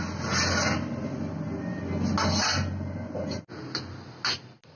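Stainless-steel plates and utensils clattering and scraping as they are handled at a steel dish rack, then a few sharp clinks of a spoon on a steel plate in the last two seconds.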